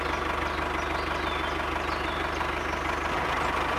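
Tractor engine idling steadily, with a fast, even chugging knock.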